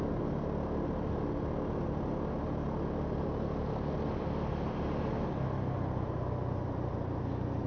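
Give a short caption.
Kymco Downtown 350i scooter's single-cylinder engine running on the move.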